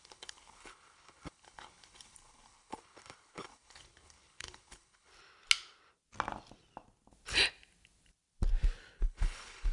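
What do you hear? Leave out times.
Sound-designed snail foley: faint small crunching and crackling as a snail crawls over sand and shells.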